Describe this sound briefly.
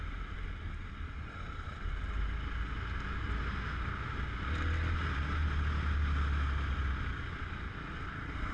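Motocross bike engine running and revving as the bike is ridden over a dirt track, heard from a camera mounted on the bike, with wind buffeting the microphone.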